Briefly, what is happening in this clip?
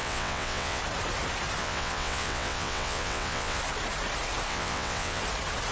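Steady, unchanging rushing hiss of continuous noise, rain-like in character, with no breaks or distinct events.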